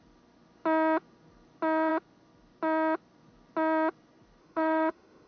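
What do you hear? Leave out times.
Countdown leader beeps.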